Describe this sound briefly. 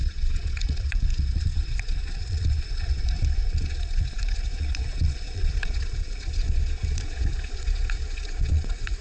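Water sloshing and gurgling, heard muffled from underwater by the camera, with a steady low rumble and a few faint clicks.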